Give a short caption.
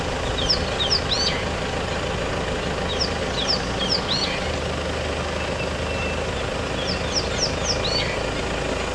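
Car engines idling steadily.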